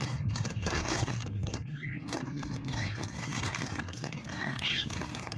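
Clear plastic bag of mixed bird seed crinkling and rustling in quick irregular crackles as it is opened and handled.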